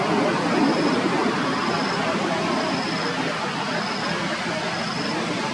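Steady outdoor background noise with a faint, short, high-pitched chirp repeating about once a second; no monkey call is heard.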